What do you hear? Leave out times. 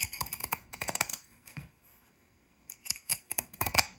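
Scalloped pinking shears cutting along a fabric seam: quick runs of faint snips, in about three bursts with short pauses between.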